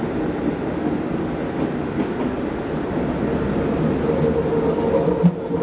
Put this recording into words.
Barcelona, Metrofahrt von Liceu nach Sants Estacio, 21.10.2009